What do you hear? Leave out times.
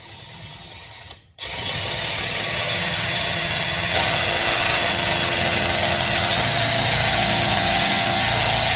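DeWalt 20V cordless jigsaw running and cutting wood.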